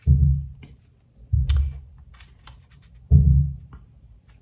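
Hands pressing and handling a plastic laminating pouch on a desk mat: three dull thumps roughly a second and a half apart, with light clicks in between.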